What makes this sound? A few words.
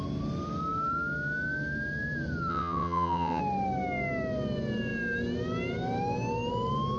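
siren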